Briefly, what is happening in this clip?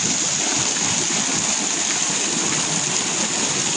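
Steady rushing and splashing of a partly frozen waterfall, the water still falling through and behind its ice curtains into the pool below.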